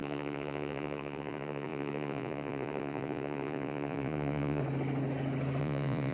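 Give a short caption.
Small helicopter flying low overhead.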